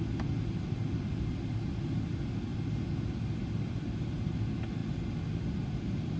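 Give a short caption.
GE90-115B turbofan engines of a Boeing 777-300ER at low taxi thrust, heard inside the cabin as a steady low rumble.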